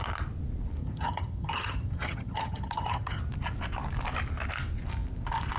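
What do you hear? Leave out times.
Close-miked ASMR tapping and handling sounds.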